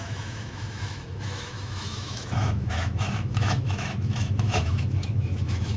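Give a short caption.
Utility knife blade sawing through a styrofoam sheet: a scratchy, squeaky rubbing.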